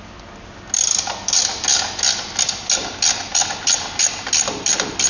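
Ratchet socket wrench clicking as it is worked back and forth on the axle nut of an electric scooter's rear hub motor. It is an even run of sharp clicks, about three a second, starting about a second in.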